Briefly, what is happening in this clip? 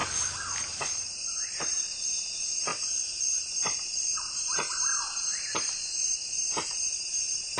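Rainforest-style soundscape: a steady high-pitched insect drone.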